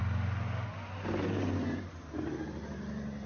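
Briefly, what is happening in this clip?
Loaded semi trucks' diesel engines running hard in a steady deep drone as they race.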